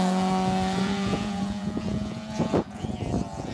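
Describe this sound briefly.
Rally cars on a tarmac stage, one after another, running hard towards the microphone and past.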